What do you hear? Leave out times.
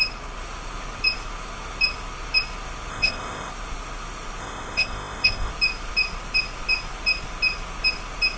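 Blower fan of a BBQ Guru DigiQ DX2 temperature controller running with a steady hum.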